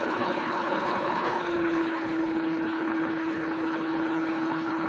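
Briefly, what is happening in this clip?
Shop vac motor starts with a rising whine and runs steadily, pulling through a 55-gallon steel drum dust separator.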